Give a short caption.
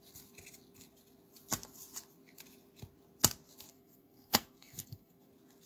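Cello packs of basketball cards being handled: scattered light taps and clicks.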